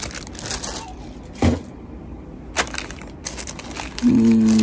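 Thin plastic zip-top bags crinkling as they are handled, with a few sharp clicks and taps. Near the end a steady, even-pitched hum begins and is louder than the rustling.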